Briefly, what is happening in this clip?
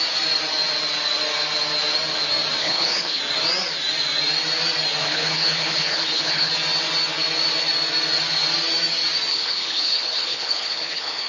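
Holy Stone HS110D quadcopter's motors and propellers whining, first spinning at a lower level on the ground.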